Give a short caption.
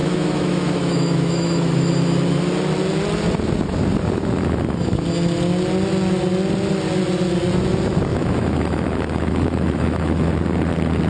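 Quadcopter drone's electric motors and propellers whirring steadily, heard from the camera mounted on the drone itself.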